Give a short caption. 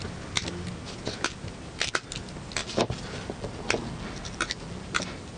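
Hand wire cutters snipping through the insulated wires of an automotive wiring harness one after another: sharp crunching snips at irregular intervals.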